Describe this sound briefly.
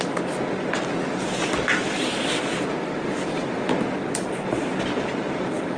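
Handling noises of a laptop being packed into a felt sleeve: scattered light clicks and knocks.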